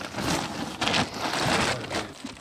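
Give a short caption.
Irregular crunching and scraping on gravelly dirt as a person moves about under or beside the Jeep to reach its front differential.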